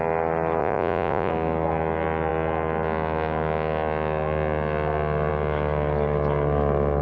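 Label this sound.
propeller aircraft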